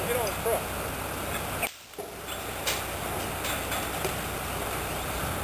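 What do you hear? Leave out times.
Indistinct voices of people talking in the background over a steady low rumble.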